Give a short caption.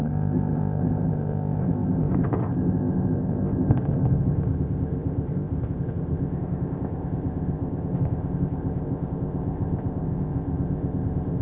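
Mercedes-Benz O530 Citaro city bus with a Voith automatic gearbox, its diesel engine heard from inside the bus while driving.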